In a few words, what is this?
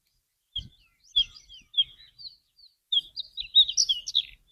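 bird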